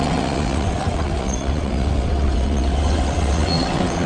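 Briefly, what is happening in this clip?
CAT D6R XL crawler bulldozer's diesel engine running hard as the dozer pushes brush and felled trees.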